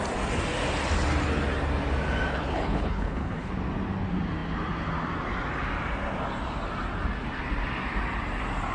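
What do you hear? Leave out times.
Outdoor city ambience: road traffic running steadily in the background, with a constant low hum and a few swells as vehicles go by.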